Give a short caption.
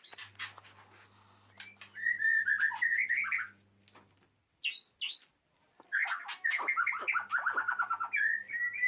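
White-rumped shama (murai batu) singing: several bursts of varied whistled phrases with quick rising sweeps, ending in a long run of rapid repeated notes, separated by short pauses.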